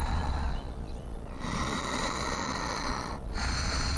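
A person breathing slowly and deliberately while holding a yoga pose. An airy exhale of about a second and a half begins partway through, and the next breath starts near the end.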